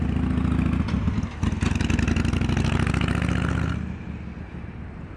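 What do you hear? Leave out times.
A motor vehicle's engine passing close by.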